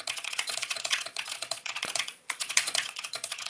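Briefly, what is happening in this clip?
Typing on a computer keyboard.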